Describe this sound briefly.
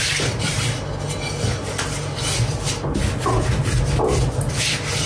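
Long, thin wooden rolling pin (oklava) rolling back and forth over a thin sheet of yufka dough on a floured pastry mat: a rubbing, rumbling sound in uneven repeated strokes, with a few sharp clicks.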